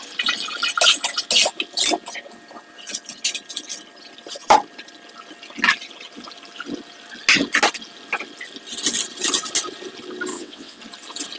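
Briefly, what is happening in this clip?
Coconut milk and beef simmering in a wok, bubbling with irregular sharp pops and spits over a faint hiss.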